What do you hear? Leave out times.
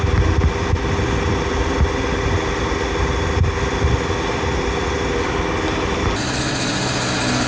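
A small motorcycle engine idling steadily.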